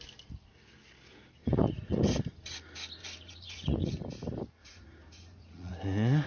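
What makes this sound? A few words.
aerosol spray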